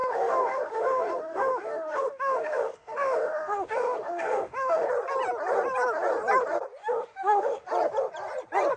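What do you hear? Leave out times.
A pack of bear hounds baying treed at the foot of a tree with a black bear up in it: many dogs barking and bawling at once, overlapping without a break. Treed baying is the pack's signal that the bear is up the tree.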